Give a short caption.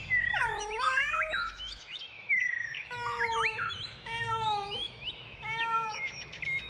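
Small birds chirping and whistling almost without pause.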